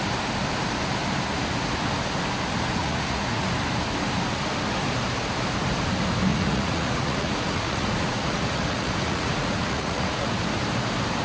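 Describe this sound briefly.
Steady rain, an even hiss.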